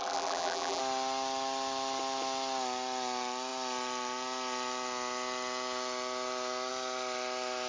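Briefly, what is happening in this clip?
Allis-Chalmers 410 garden tractor engine running steadily under load while driving a rear-mounted rototiller through soil. Its pitch shifts slightly a few times as the load changes.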